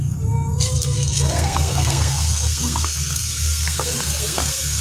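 Hot oil in a frying pan starting to sizzle as stuffed dough parcels are dropped in, the hiss setting in about a second in and running steadily with a few small crackles, over a low steady hum.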